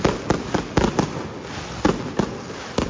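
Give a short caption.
Aerial fireworks display (a Valencian castillo by Pirotecnia Tomás).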